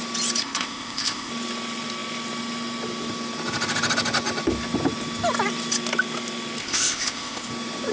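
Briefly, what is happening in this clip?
Scattered small clicks and quick rattles of screws and hardware being handled while a pegboard is fitted to a door.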